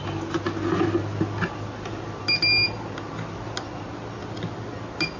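Multimeter continuity buzzer beeping as the probes touch points on the amplifier board, the beep signalling a connection to ground. There is one high beep about two seconds in, then three quick beeps near the end, with faint clicks of the probe tips between.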